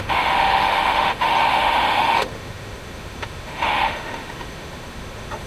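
A steady hum from the car with the ignition switched on cuts off suddenly about two seconds in as the power goes off. A brief sound follows about a second and a half later, along with a few faint clicks.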